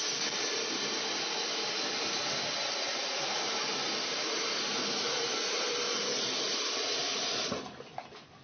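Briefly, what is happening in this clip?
Tap water running steadily from a faucet and splashing over a hedgehog held under the stream in a sink basin.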